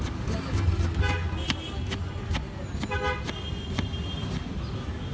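Knife chopping through an onion onto a wooden board in quick, irregular taps, over steady street-traffic rumble. Vehicle horns honk through it, with two longer horn blasts about two seconds apart near the middle.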